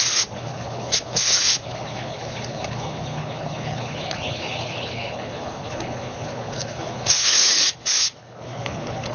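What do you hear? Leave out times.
Compressed-air paint spray gun spraying in long hissing passes.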